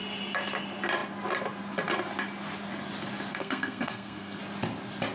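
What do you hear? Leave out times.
Pressure cooker lid being fitted and locked onto the pot, giving a run of sharp metal clicks and clacks as the lid and handles knock together, over a steady low hum.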